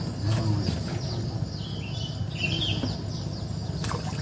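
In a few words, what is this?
bird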